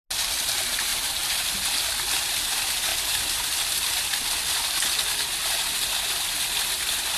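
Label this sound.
fountain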